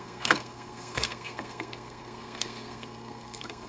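A few light clicks and taps of a small circuit board, the FG085 DDS generator board, being set down and handled in an instrument case, the sharpest right at the start and about half a second in, with fainter ones later. A faint steady hum runs underneath.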